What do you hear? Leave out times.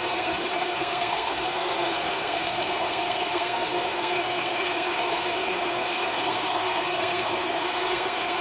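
Horizontal band sawmill running and cutting through a large log: a steady mechanical hum from the motor and the blade, with the hiss of sawing and a few constant tones.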